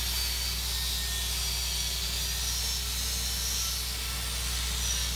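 Electric angle grinder with a grinding disc running against the bevelled end of a steel pipe, grinding a flat landing onto the bevel and taking off rust. A steady, loud grinding hiss over a low hum, with no break.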